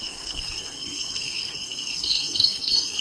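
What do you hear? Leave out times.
Night insects chirring in a steady, continuous chorus at several high pitches, with occasional low bumps underneath.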